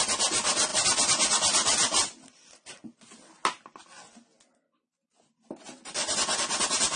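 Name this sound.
spray can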